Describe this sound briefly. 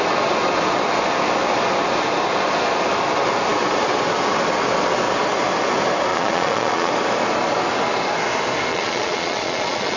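Homemade naturally aspirated gas burner, made of 1-inch pipe with a flare and a 0.047-inch gas nozzle, burning steadily with a loud, even rushing noise of gas and flame.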